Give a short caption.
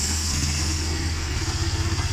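Small single-cylinder petrol engine driving a homemade band sawmill: it runs fast with the band wheels and blade spinning and a high hiss.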